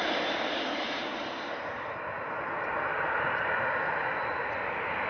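Airbus A321's CFM56 jet engines running at low power as the airliner taxis, a steady rushing hiss. About two seconds in, the highest part of the hiss drops away.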